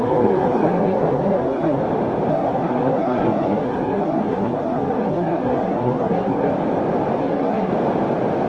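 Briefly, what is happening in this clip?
Steady rushing of sea water washing among shoreline rocks.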